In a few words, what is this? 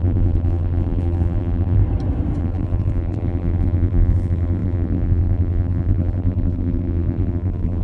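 car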